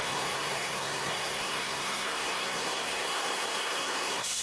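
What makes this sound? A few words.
jigsaw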